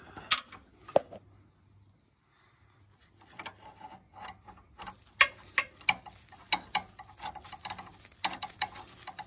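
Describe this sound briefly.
A socket ratchet on a long extension clicking, with metal knocks of the extension against the underbody, as a starter mounting bolt is threaded in and run down.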